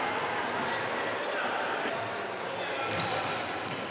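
Futsal being played in a large sports hall with a strong echo: an indistinct steady hubbub of players' and onlookers' voices, with sharp thuds of the ball being kicked, two close together near the end.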